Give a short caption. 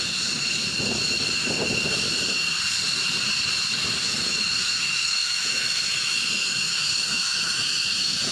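F-15 fighter jet engines running on the taxiway: a steady, high-pitched turbine whine with several held tones over a hiss.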